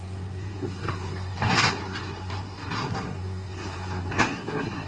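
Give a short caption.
Komatsu PC210LC hydraulic excavator's diesel engine running steadily, with irregular sharp clanks and scrapes from the steel bucket as it digs and moves soil.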